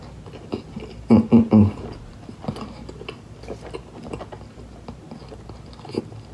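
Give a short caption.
A person chewing a mouthful of fried chicken sandwich with lips closed: soft, moist chewing clicks.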